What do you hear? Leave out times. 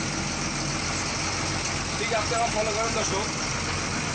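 Double-decker bus engine running steadily as the bus drives, heard from inside the driver's cab. A man's voice talks over it at times.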